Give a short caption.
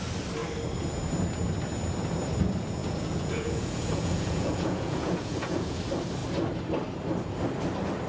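Cab sound of the FS Gr. 625 steam locomotive running slowly in a shunting move: a steady hiss of steam with scattered knocks and clanks from the running gear and the rails.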